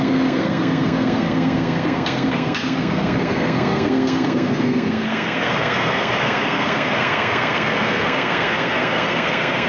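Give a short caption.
Steady rushing of a glassblowing studio's gas-fired furnace and glory hole.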